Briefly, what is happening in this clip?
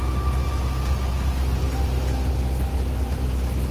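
Single-engine airplane's piston engine and propeller droning steadily in level flight, heard from inside the cockpit.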